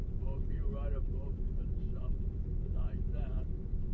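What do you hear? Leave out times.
Steady low engine and road drone of a moving vehicle, with indistinct talking over it throughout.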